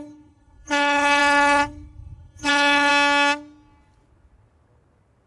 wülfrath, abbaugelände fa rheinkalk, signalhorn
früjahr 07 mittags signalhorn zur freigabe der täglichen sprengung, in europas grösstem kalkabbaugebiet
soundmap nrw - sound in public spaces - in & outdoor nearfield recordings